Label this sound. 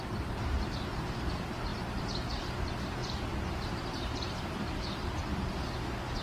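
birds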